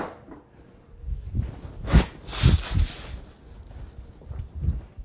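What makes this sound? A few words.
knocks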